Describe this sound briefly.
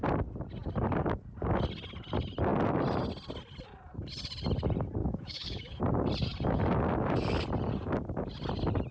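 Newborn common raccoon kits crying in the nest: an irregular, rapid string of short, shrill calls, one after another.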